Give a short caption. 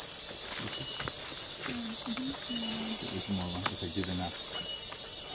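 Night chorus of rainforest insects: a steady high-pitched shrill.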